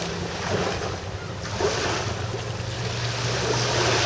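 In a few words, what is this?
waves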